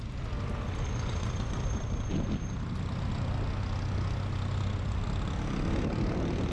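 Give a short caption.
Road traffic: motor vehicles running past, their engine note rising and falling as they come and go, over a steady rush of wind on the microphone.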